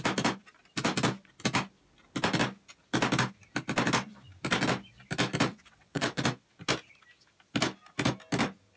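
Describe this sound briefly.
Small hammer tapping, one tooth after another, along the teeth of a century-old hand saw, setting them.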